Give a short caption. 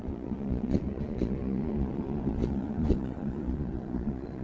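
Mangala Lakshadweep Express passenger coaches rolling past, with a steady low rumble and frequent sharp clicks from the wheels over the rail joints.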